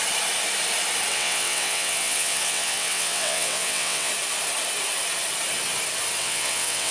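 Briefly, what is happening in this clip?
Steam locomotive letting off steam.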